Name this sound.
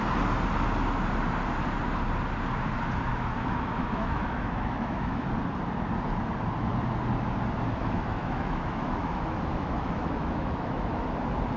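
road traffic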